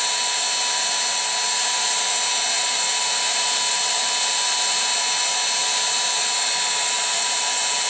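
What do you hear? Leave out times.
Electric air pump running steadily, inflating an inflatable, with an even, high motor whine that does not change.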